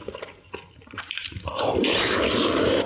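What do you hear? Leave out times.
People slurping thin noodles and broth from bowls of chicken ginseng soup.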